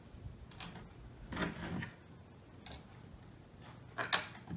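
Small stainless steel screws clicking against metal angle brackets as they are set into the holes by hand: a few light, separate clicks with a soft rustle of handling between them.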